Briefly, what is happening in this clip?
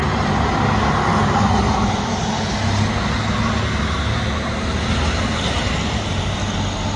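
Road traffic going by, with a steady low rumble.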